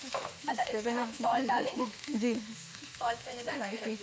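Mixed vegetables sizzling in a little hot oil in a nonstick frying pan on a gas flame, being stir-fried and tossed. Voices are heard over it.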